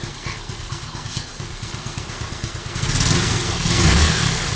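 Suzuki Smash's single-cylinder four-stroke engine running at idle with a steady, rapid low pulse, then revved in short blips from about three seconds in. Just after the tune-up, the idle is still set a little high.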